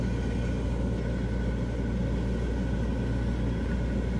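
Grain-roasting machine running steadily, stirring Job's tears and sesame seeds as they roast together: a constant low motor hum under a dense, even rushing of tumbling grain.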